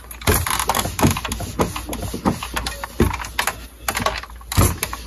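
Hands handling folded cotton fabric and a clothes iron being brought down to press it: irregular light taps and clicks, with two heavier thumps about half a second in and near the end.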